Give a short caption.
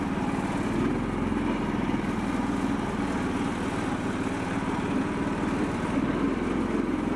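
The small engine of a home-built mini tractor running steadily as it drives along, holding an even, unbroken note.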